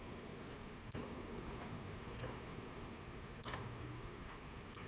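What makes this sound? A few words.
northern cardinal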